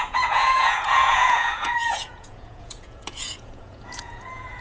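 A rooster crowing loudly: one long crow of about two seconds that ends on a falling note, followed by a fainter crow near the end.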